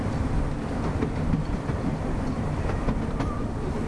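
Open passenger carriage of a miniature park railway rolling along the track: a steady low rumble with irregular clicks of the wheels over the rail joints.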